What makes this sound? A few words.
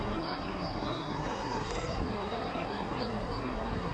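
river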